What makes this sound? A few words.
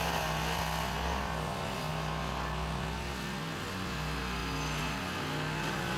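roller motor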